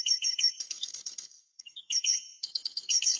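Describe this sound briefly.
Gulls on open water: a dense hiss of water and flapping with faint calls.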